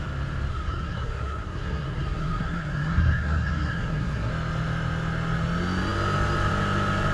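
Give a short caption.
Can-Am Commander side-by-side's V-twin engine running steadily while driving, heard from the driver's seat.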